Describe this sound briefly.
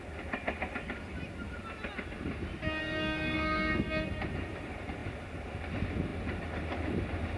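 Diesel locomotive approaching with a passenger train.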